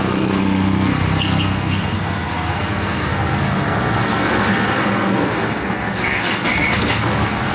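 Isuzu 4JH1-TC four-cylinder turbo-diesel idling, heard from inside the cab, in an engine that stalls at idle. It swells briefly about half a second to a second in, then settles to a steady idle, with a few short high chirps and clicks near the end.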